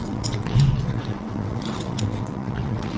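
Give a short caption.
A person slurping instant ramen noodles off chopsticks.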